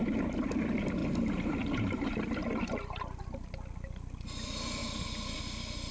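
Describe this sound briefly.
Scuba diver breathing through a regulator underwater.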